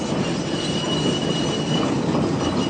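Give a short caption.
Inside a moving TTC Flexity Outlook streetcar: the steady rumble of the car running on its rails.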